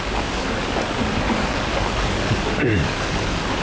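A steady, even hiss of background noise during a pause in a man's talk; about three seconds in, a short vocal sound from him falls in pitch.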